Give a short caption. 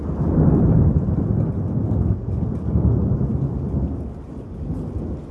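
Thunder rolling.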